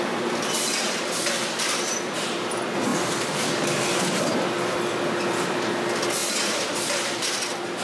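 Aluminum roofing-shingle forming press and belt conveyor running: a steady machine hum with irregular metallic clanks and rattles as formed panels come off onto the conveyor.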